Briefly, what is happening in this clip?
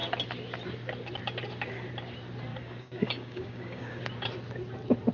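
Scattered light metallic clicks and ticks of small brake-shoe hardware being handled and fitted on a drum-brake backing plate, over a steady low hum.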